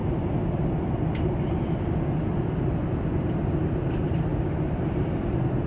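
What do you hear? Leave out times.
Steady roar of a Boeing 747 upper-deck cabin in cruise, engine and airflow noise heaviest in the low range.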